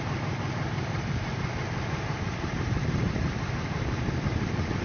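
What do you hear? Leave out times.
1955 Ford Thunderbird's 292 cubic-inch Y-block V8 running at low speed as the car rolls slowly toward the microphone, a steady engine note growing a little louder as it nears.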